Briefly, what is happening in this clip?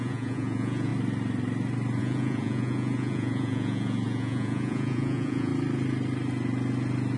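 CFMoto CF 600 ATV's single-cylinder engine running steadily under way on a dirt trail.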